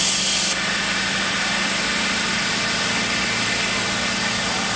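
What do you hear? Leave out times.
Steady rushing hiss with an engine running underneath.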